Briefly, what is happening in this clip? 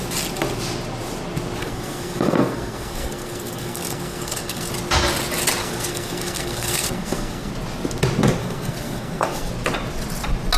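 Kitchen food-prep handling: scattered knocks and clatters of gloved hands, trays and utensils on stainless steel worktables as dough is shaped and filled.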